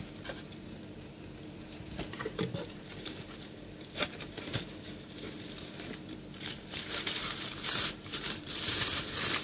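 Light taps and scrapes of a cardboard box being opened, then clear plastic wrapping around a Bluetooth speaker crinkling steadily for several seconds from about halfway in as the speaker is lifted out.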